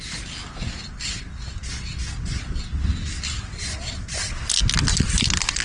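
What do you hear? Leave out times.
Aerosol spray-paint can hissing in many short bursts as the nozzle is tapped and released.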